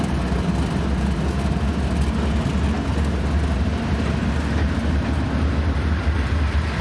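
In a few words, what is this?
diesel locomotive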